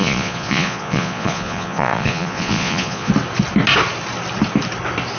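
Wooden spatula mixing ground beef with breadcrumbs in a bowl: irregular soft scrapes and knocks against the bowl, a few louder ones spread through.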